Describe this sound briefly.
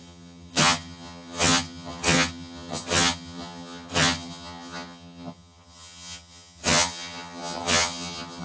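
Repeated shotgun shots, around twenty, fired at flying ducks, often in quick pairs or threes.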